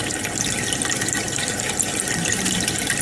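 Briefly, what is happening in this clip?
Aquarium air bubbler running, a steady stream of bubbles giving a continuous fizzy bubbling and trickling of water.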